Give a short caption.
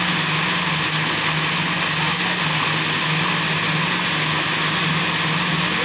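Paddlewheel aerators running on a shrimp pond: a steady motor hum with a slightly pulsing low drone over the even hiss of churned water.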